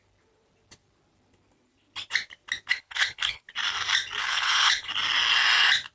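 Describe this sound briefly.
A hungry fledgling finch begging for food: three long runs of loud, harsh, rapid calls while it is spoon-fed. Between the runs come quieter stretches of small ticks.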